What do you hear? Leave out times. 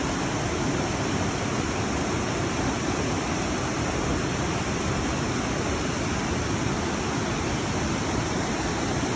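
A fast-flowing mountain river rushing, a loud, steady, unbroken wash of water noise.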